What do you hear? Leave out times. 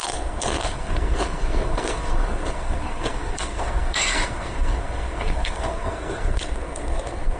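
Close-miked crunching and chewing of Kurkure chatpate, a spicy Nepali snack mix of Kurkure, nimki, crisp instant noodles and chips, in a string of sharp, irregular crunches.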